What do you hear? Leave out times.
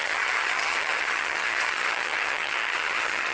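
Audience applauding.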